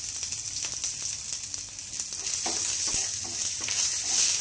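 Chopped shallots sizzling in hot oil in an iron kadai alongside dried red chillies and curry leaves, stirred with a wooden spatula, with many small clicks and scrapes over the hiss. This is the seasoning being fried until the shallots turn red.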